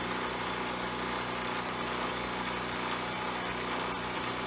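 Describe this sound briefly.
Vertical milling machine running, its 3/4-inch end mill cutting a metal bar: a steady motor hum under a dense cutting noise.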